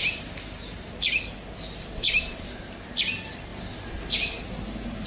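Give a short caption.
A bird chirping over and over.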